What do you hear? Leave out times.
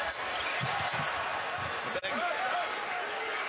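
A basketball being dribbled on a hardwood court, with repeated sharp bounces and short sneaker squeaks, over steady arena crowd chatter.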